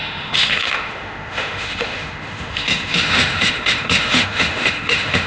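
Wire whisk beating pancake batter in a bowl, its wires clicking against the bowl about three times a second. A few knocks come about half a second in, and the steady beating starts about two and a half seconds in.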